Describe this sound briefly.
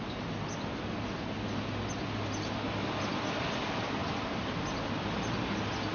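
Diesel locomotive approaching from a distance.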